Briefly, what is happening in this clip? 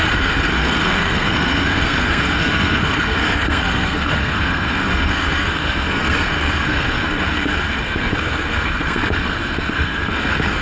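Steady rushing wind on the microphone over road rumble from a fast downhill ride, with a few short knocks from bumps in the road.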